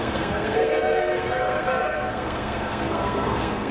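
A train horn from a sound-equipped model locomotive, blown once as a steady chord for about two seconds, heard over crowd chatter.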